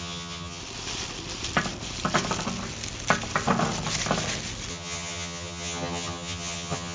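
Gloved hands breaking apart a pomegranate and shaking the arils out onto an aluminium tray: irregular crackling and light clicks as the rind tears and the seeds patter onto the metal, with plastic gloves crinkling.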